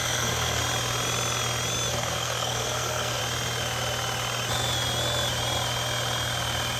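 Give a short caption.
Drill press boring into walnut with a large Forstner bit: a steady motor hum under a loud cutting noise with a high whine.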